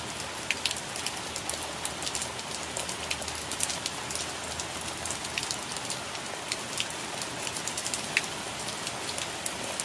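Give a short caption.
Steady rain falling on plant leaves.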